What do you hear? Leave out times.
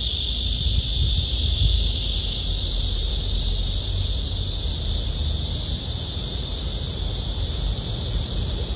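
Male blackish cicada (Cryptotympana atrata) giving its continuous shrill buzz.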